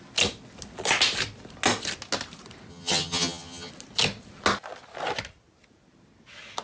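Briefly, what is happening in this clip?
Slime being pressed and stretched by hand, giving off a quick irregular run of sharp pops and clicks.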